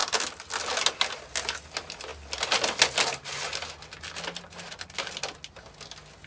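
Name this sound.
masking paper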